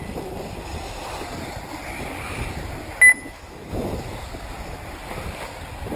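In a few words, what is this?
RC buggy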